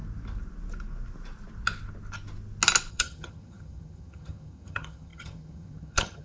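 Scattered light clicks and taps of small metal parts and hand tools as a nut is fitted and adjusted on a two-stroke engine's clutch release adjuster. Two sharper clicks come about two and a half seconds in, over a faint low hum.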